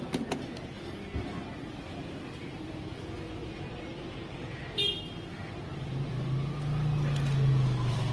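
Street traffic noise with a few clinks of a spoon against a steel bowl at the start. A short vehicle horn toot comes about four and a half seconds in, and a passing vehicle's engine drone builds up loud near the end.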